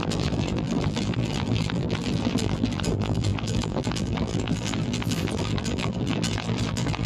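A horse's hooves clip-clopping on asphalt as it pulls a cart, over a steady low rumble and rattle of the cart on the road.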